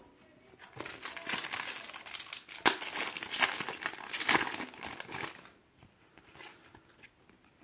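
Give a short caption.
Foil trading-card sachet being torn open and crinkled by hand.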